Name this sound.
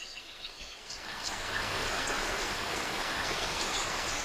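bird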